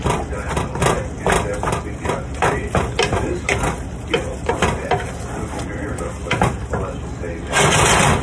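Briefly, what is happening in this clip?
A wooden spoon stirring and breaking up browning ground beef in a nonstick skillet, clicking and scraping against the pan in quick irregular taps.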